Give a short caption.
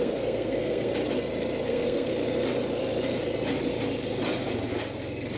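Small utility vehicle's engine running steadily while driving.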